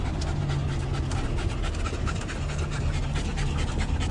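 A dog panting with quick, rapid breaths over the steady drone of a van's engine and road noise inside the cabin.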